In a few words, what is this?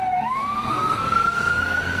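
fire engine siren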